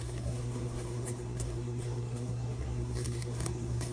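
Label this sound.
rolling paper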